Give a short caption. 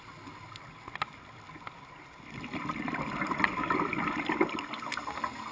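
Scuba diver's regulator breathing underwater.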